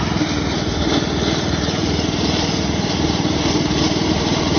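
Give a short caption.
Craftsman LT2000 riding lawn mower running with its blades cutting through tall timothy grass and clover.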